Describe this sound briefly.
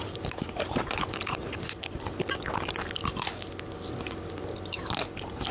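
Close-miked biting and chewing of a chocolate-coated Magnum ice cream bar: the hard chocolate shell cracks in many sharp, irregular crunches and crackles.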